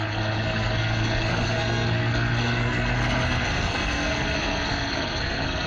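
Motorcycle engine running while riding, over a steady rushing noise; the engine's even hum drops away about three seconds in while the rushing goes on.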